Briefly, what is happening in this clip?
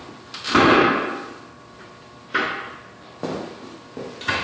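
Steel tire-mounting tools clanking against a steel backhoe wheel rim during manual tire mounting: about fifteen sharp metal strikes at irregular intervals, each ringing out briefly.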